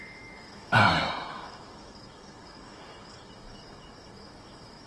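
A single short, breathy sigh from a person about a second in, fading quickly, over a faint steady chirping of crickets.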